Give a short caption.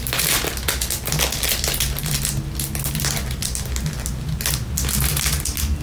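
Irregular crinkling and rustling with many small clicks close to the microphone, like handling noise.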